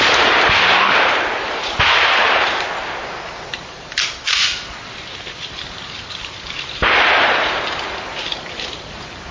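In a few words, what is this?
shotgun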